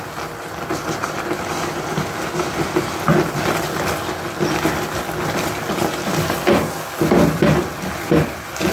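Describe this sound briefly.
Wooden cooking stick stirring and pressing thick maize-meal dough (ugali) in an aluminium pot: a soft, uneven scraping patter.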